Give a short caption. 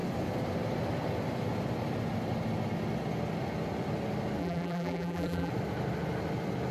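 Heavy truck's diesel engine running steadily, heard from inside the cab as the loaded truck descends a steep mountain grade.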